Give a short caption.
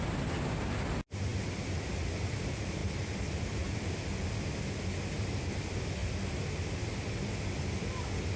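Steady rushing of water from a waterfall spilling over a stone weir, an even dense noise.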